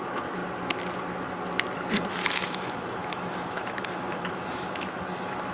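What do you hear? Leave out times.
A person chewing a mouthful of toasted sub sandwich, with scattered sharp crunches and mouth clicks.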